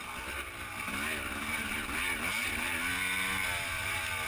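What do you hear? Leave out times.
Enduro dirt bike engine being ridden hard on a rough trail, its revs constantly rising and falling as the throttle is worked through gear changes. Scattered knocks and clatters come from the bike hitting bumps.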